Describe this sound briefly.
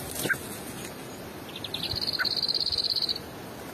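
Small birds at a drinking pool giving short, single call notes a few times.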